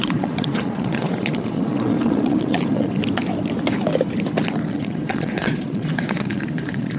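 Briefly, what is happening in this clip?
A dog chewing and biting raw meat, with frequent short sharp clicks from its teeth.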